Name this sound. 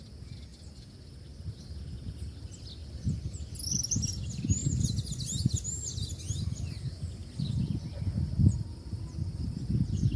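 birds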